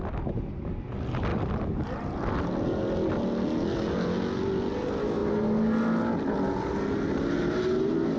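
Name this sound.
race cars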